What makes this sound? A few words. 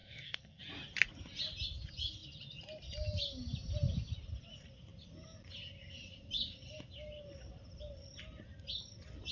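birds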